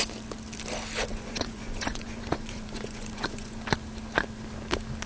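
Close-miked chewing of a bone-in piece of soy-braised chicken: a short rushing noise as she bites into it in the first half-second, then soft, scattered wet mouth clicks and smacks as she chews.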